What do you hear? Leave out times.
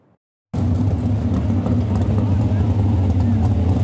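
A sprint car's V8 engine running steadily.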